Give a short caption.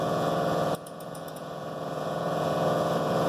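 Pneumatic air ratchet running almost without pause, a steady whirring hiss, as it turns bolts.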